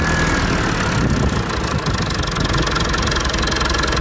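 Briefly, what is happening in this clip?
Perkins 4.236 four-cylinder diesel engine running on test.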